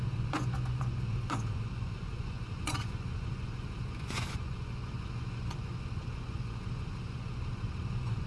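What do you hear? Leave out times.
Vehicle engine idling steadily, a low hum that swells and eases slightly.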